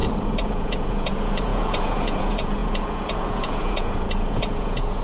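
Truck's turn-signal indicator ticking evenly, about three ticks a second, inside the cab over the steady hum of the engine.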